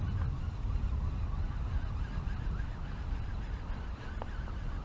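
Steady wind rumble on the microphone with a light hiss over it, and one faint click about four and a half seconds in.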